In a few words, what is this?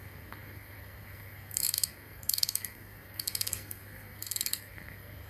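torque wrench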